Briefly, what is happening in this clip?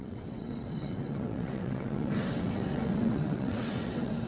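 Historic steam train with wooden carriages rolling along a station platform, its rumble growing louder as the wagons pass.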